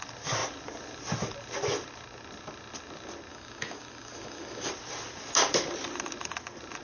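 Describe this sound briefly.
Norwegian Forest Cat playing with a silver-grass wand toy: irregular soft thumps and scuffs of its paws on a wooden floor, with rustling from the grass plume.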